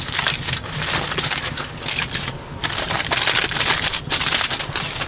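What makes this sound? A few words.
aluminium foil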